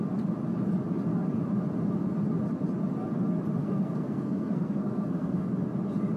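Steady drone of engine and airflow noise inside an airliner cabin in flight, with a faint steady whine above it.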